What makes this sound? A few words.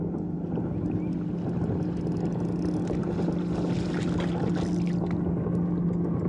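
outboard motor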